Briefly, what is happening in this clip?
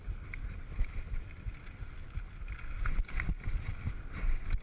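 Mountain bike rolling fast over a dirt trail: tyre noise and wind rushing on the microphone, with several sharp knocks and rattles of the bike over bumps.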